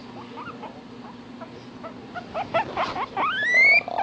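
Guinea pig wheeking: short squeaks at first, building into a run of louder whistles that each rise in pitch near the end.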